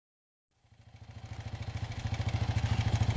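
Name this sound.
engine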